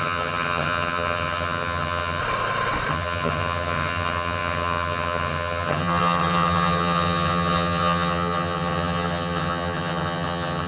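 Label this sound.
combine harvester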